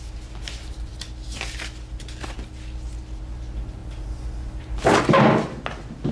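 Soft rustling of paper sheets being handled over a low room hum, then a louder clunk of a hinged door about five seconds in.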